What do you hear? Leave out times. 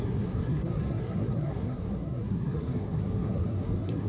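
Steady in-cabin noise of an Embraer 190 airliner in flight, heard beside the wing: a deep rumble of airflow and the underwing General Electric CF34 turbofans.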